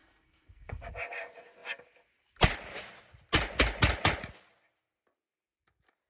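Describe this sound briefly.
Norinco Type 97 semi-automatic 5.56 rifle firing.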